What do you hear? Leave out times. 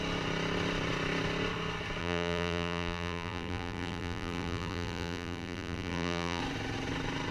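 Dirt bike engine heard close up while riding a rough trail.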